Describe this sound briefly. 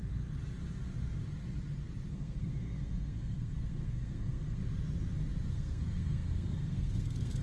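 Steady low road and engine rumble inside a car's cabin in heavy city traffic.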